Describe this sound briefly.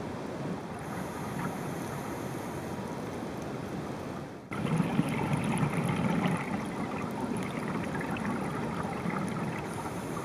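Underwater sound through a diver's camera: a steady rushing hiss with the low rumble and crackle of scuba bubbles.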